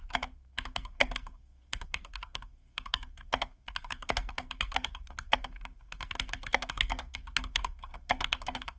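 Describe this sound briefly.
Fast, irregular clicking and tapping with hardly a break, over a faint steady hum.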